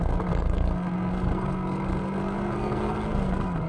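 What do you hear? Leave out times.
Motorcycle engine running at a steady cruising pace.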